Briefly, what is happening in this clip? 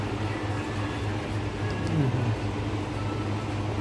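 Steady low machine hum over an even hiss.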